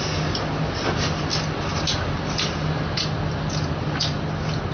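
A child chewing bread, with small sharp crunching clicks about twice a second over a steady low hum.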